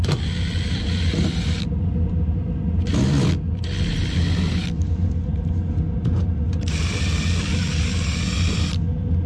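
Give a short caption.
A Makita 18V cordless impact driver runs in about seven short bursts, backing out sheet-metal panel screws.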